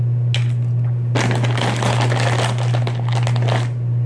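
Plastic packaging of a pair of swim goggles crinkling as it is handled, for about two and a half seconds starting about one and a half seconds in, after a single click. A steady low hum sits underneath.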